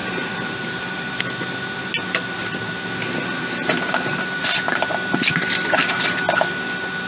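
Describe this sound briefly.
Thin metal pick scratching and clicking against the monocular's housing around the image intensifier tube.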